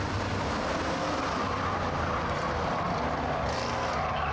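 A pack of Ford Crown Victoria dirt-track race cars, their V8 engines running hard together as the field accelerates away on a green-flag start, loud and steady.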